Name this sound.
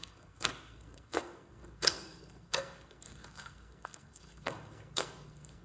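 slime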